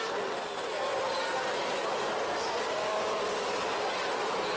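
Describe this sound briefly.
Formula 1 cars' 1.6-litre V6 turbo-hybrid engines running around the street circuit, heard from the grandstand as a continual overlapping mix of engine notes rising and falling as cars pass and change gear, with voices underneath.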